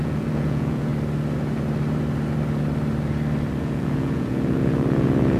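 De Havilland Chipmunk's four-cylinder Gipsy Major piston engine droning steadily at an even pitch, growing slightly louder about three and a half seconds in.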